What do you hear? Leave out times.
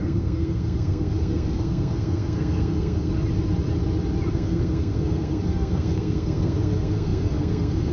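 Steady drone of a Boeing 777's engines and airflow heard inside the passenger cabin, an even, deep rumble with no change in pitch.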